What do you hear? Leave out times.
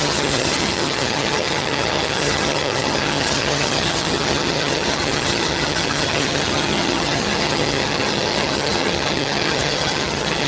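Freight train's covered hopper cars rolling past at close range: steady, loud noise of steel wheels running over the rails.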